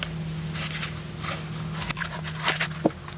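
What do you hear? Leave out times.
Strips of duct tape being pressed and smoothed onto a foam pool noodle by hand: scattered soft crackling and rubbing.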